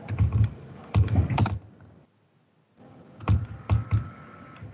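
Computer keyboard keys and mouse buttons clicking in three short runs, close to the microphone. The sound cuts out completely for under a second in the middle.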